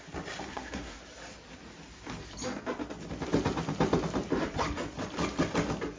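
Cardboard carton being worked up off a styrofoam-packed portable ice maker: a rapid run of rubbing and scraping of cardboard on packing, loudest over the second half.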